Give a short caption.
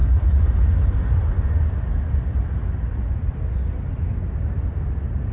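Jet airliner's engine rumble, fading steadily as a landing plane moves away.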